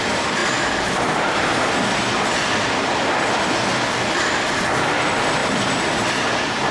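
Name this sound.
steam engine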